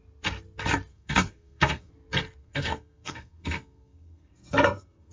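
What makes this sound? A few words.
paper rubbing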